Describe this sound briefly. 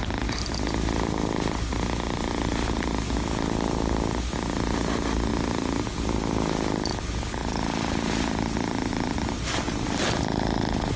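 A kitten purring continuously.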